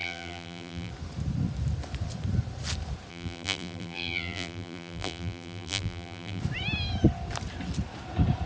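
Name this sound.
cat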